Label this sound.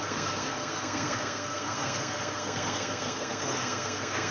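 ice cream machine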